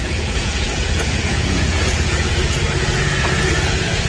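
A steady low rumble like an idling engine, with a few faint clicks from metal tongs picking up pieces of fried chicken skin.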